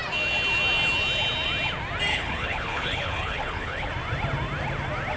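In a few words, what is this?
siren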